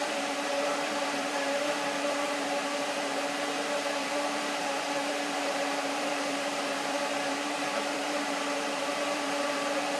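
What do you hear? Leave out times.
Countertop blender running steadily, blending young coconut meat and coconut water with bananas and turmeric into a thick milk: a loud, even motor whir with a steady hum.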